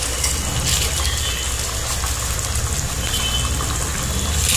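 Kuzhambu (curry) simmering in a steel kadai, a faint steady bubbling, as pieces of fried papad are dropped in. A light click near the end.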